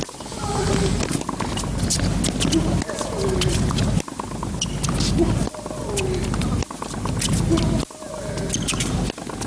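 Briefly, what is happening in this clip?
Tennis rally.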